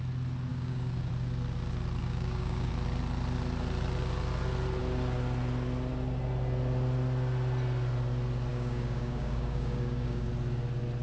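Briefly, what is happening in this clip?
Toro Grandstand stand-on mower running at mowing speed, cutting grass.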